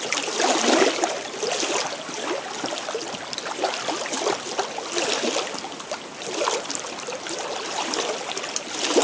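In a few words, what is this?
lake waves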